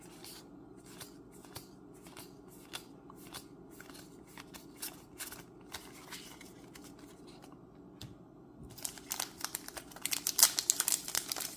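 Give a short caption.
Trading cards handled with a few light clicks.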